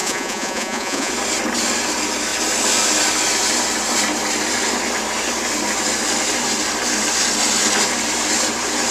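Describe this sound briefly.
Small handheld steamer running, a steady hiss of steam played over a yarn braid to set a curl.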